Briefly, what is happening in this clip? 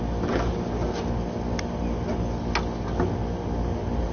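A steady mechanical hum runs underneath a few sharp, light clicks scattered through. The clicks come from fingers working the small metal dethermalizer fitting on a model airplane's tail.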